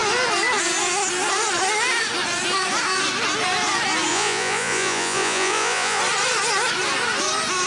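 Several 1/8-scale nitro off-road RC buggies racing, their small high-revving engines whining and rising and falling in pitch as they accelerate and brake, overlapping one another.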